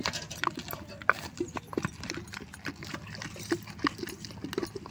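Hand-held stone muller knocking and scraping against a flat grinding stone as soaked urad dal and rice are ground into batter: faint, irregular clicks, several a second.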